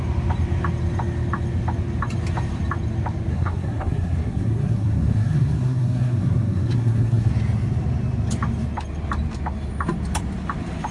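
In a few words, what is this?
vehicle engine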